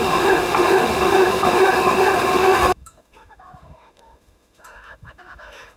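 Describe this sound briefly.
A turning millstone grinding grain fed from a wooden hopper.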